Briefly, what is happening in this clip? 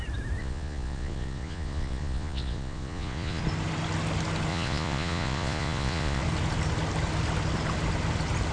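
Wild birds calling on a tidal marsh.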